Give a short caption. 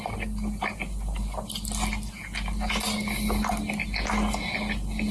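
Close-miked chewing and biting of a roast chicken pie: moist, crackly mouth sounds and flaky pastry crunching.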